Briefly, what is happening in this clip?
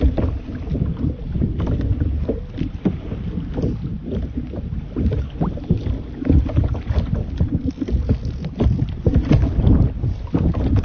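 Wind buffeting the microphone and choppy sea water slapping against a kayak's hull: an irregular low rumble broken by short knocks and gusts.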